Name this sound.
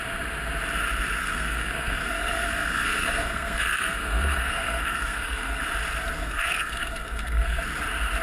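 snow scraping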